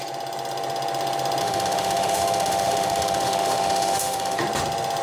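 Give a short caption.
Cine film projector running: a steady mechanical whirr with a held hum.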